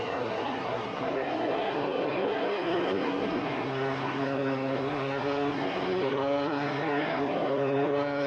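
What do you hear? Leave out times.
Two-stroke handheld leaf blower running at high throttle, its engine pitch dipping and recovering several times as the throttle is eased and reopened.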